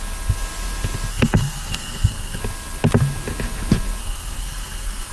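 Computer mouse clicking: two quick double clicks about a second and a half apart, with a few fainter single clicks around them, over a faint steady electrical hum.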